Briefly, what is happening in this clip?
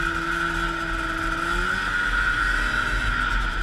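1979 Arctic Cat El Tigre 6000 snowmobile's liquid-cooled 440cc two-stroke engine running under way.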